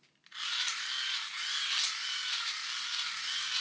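Cheap hand-crank USB dynamo generator being cranked steadily from about half a second in: a whirring from its small gearbox that wavers in pitch with each turn of the handle. Loaded by a 5-watt LED strip drawing too much current, its plastic gears grind and skip against each other.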